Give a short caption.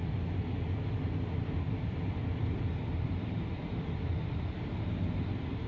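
Steady engine and road noise heard from inside the cabin of a moving vehicle, a low even hum with no sudden events.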